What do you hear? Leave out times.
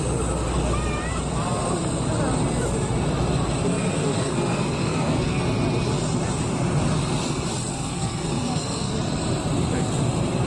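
Twin-engine turboprop airplane flying a display pass, its engines and propellers droning steadily.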